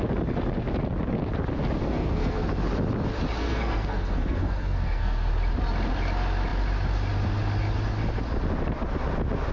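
Wind buffeting the microphone of a moving road vehicle over the steady low rumble of its engine and tyres on the road.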